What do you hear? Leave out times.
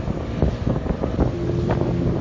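Speedboat engines running with a steady drone, mixed with wind buffeting the microphone.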